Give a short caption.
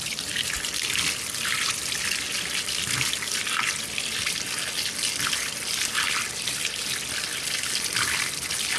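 Water pouring from the fill inlet of a 2012 LG top-load washer into the tub and splashing onto the clothes during the fill: a steady trickling rush with irregular splashes.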